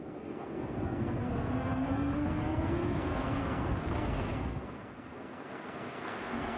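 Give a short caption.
Audi RS3's turbocharged five-cylinder engine driving by in limp mode after a blown driveline coupler.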